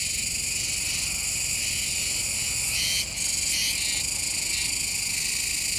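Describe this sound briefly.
Chorus of Kuroiwa tsukutsuku cicadas (Meimuna kuroiwae) calling together: a dense, steady high-pitched buzz.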